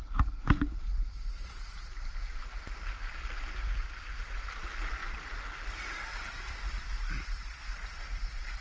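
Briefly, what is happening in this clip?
Seawater sloshing and washing among coastal rocks.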